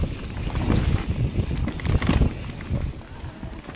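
Wind buffeting the action camera's microphone and e-mountain-bike tyres rolling over wet leaves and mud, with short knocks and rattles as the bike goes over bumps. It gets quieter about three seconds in.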